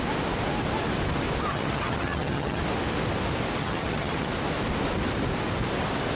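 Steady rushing wind noise on the camera microphone, with a few faint distant calls from the pitch.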